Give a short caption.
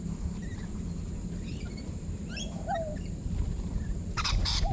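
A flock of rainbow lorikeets and other backyard birds calling while feeding on the ground.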